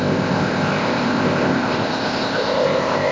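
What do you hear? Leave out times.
City traffic: a steady background of street noise.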